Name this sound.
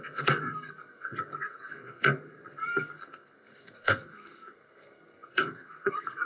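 knife chopping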